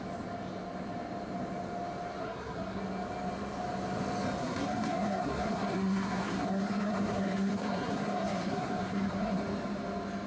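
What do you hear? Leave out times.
Class 66 diesel locomotive's EMD two-stroke V12 engine running as the loco passes light engine, with no wagons behind it.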